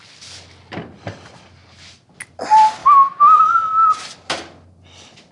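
A person whistling a short phrase of a few notes that step upward in pitch, lasting about a second and a half, after a few light knocks of kitchen clatter.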